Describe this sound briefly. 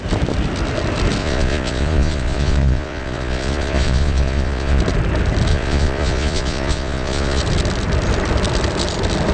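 Wind buffeting the microphone of a camera travelling along a road, mixed with steady road noise from the moving vehicle.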